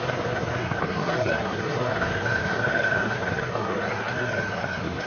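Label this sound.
outboard motor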